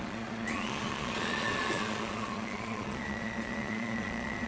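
Electric stand mixer running, beating a butter-and-egg mixture in its steel bowl; its motor whine rises in pitch about a second in, then holds steady.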